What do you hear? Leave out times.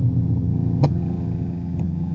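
Toyota Altezza's 3S-GE four-cylinder engine heard through its exhaust at the tailpipe while driving: the note climbs in pitch under acceleration and drops back sharply at each gear change, several times over.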